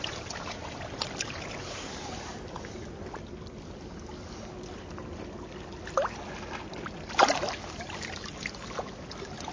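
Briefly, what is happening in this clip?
Shallow seawater lapping and sloshing around a hand holding a European sea bass by the jaw in the water to revive it for release.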